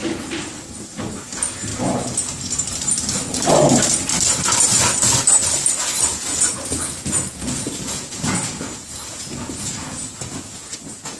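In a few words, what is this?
dog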